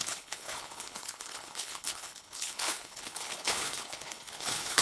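Thin plastic packaging crinkling and crackling as it is handled and turned over in the hands, with sharper crackles about three seconds in and near the end.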